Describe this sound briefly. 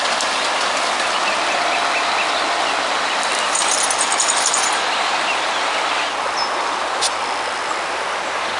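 River water flowing, a steady rushing, with a few brief rustles or crackles over it.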